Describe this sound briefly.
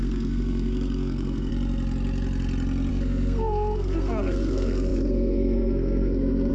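Stunt motorcycle engine idling steadily while it warms up on a frosty morning, its exhaust steaming.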